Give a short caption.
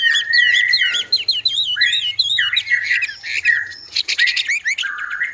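Many small caged songbirds in an aviary chirping and calling over one another: a dense, continuous chorus of overlapping chirps and calls.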